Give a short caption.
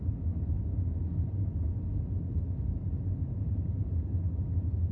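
Airbus A320-200 jet engines spooling up to takeoff power, heard from inside the cabin over the wing.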